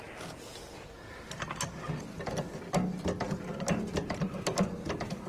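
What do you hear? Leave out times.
Hydraulic bottle jack being pumped by hand to lift a yacht's rudder back into position.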